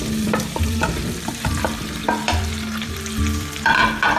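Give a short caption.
Diced turkey and onion sizzling in olive oil in a pot as the meat goes in, with scattered clicks of a wooden spoon stirring.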